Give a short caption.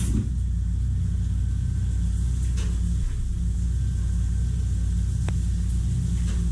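Steady low drone of a shrimp trawler's diesel engine and deck machinery running, with a few faint knocks.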